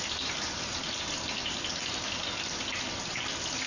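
Pieces of halibut sizzling in a frying pan: a steady hiss with scattered crackles, and a few light clicks of tongs as the pieces are turned.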